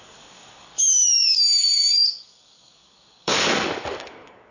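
Homemade flash-powder firecracker with a whistle pre-burner going off: a shrill whistle about a second in, falling slightly in pitch and cutting off after just over a second, then a short pause and one loud bang that dies away over about a second.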